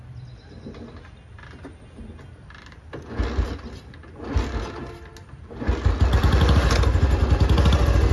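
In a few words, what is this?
motorcycle engine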